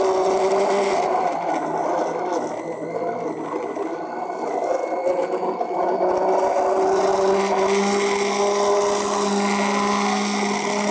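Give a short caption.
Handheld immersion blender running in a glass bowl of soap batter: a steady motor whine whose pitch shifts slightly a few times as it blends the mixture smooth, bringing it toward trace.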